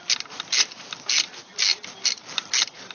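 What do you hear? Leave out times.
Socket ratchet wrench clicking in a quick, even series as it runs a nut down a bolt.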